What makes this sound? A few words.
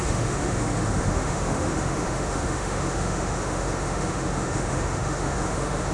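diesel locomotive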